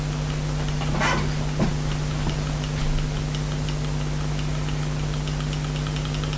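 Small conducting ball of a shuttling-ball apparatus bouncing back and forth between two high-voltage plates, giving a regular light tick each time it strikes a plate and swaps its charge. A louder scuffing noise comes about one and a half seconds in.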